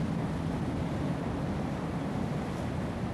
柚子湖, Lüdao Township - sound of the waves
behind the rock, sound of the waves
Zoom H2n MS +XY